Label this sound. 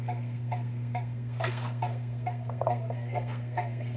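electrical hum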